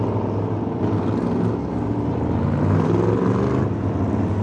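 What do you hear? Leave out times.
Race car engines idling and running slowly on the track under a caution, a steady low drone with the odd short rise in pitch from a throttle blip.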